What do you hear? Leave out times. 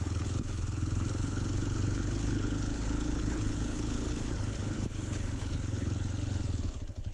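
Kawasaki KLX230's single-cylinder engine running while the bike is ridden.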